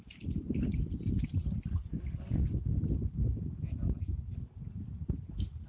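Hands sloshing and splashing in shallow river water and mud among rocks while groping for fish, with irregular short splashes over a heavy low rumble on the microphone.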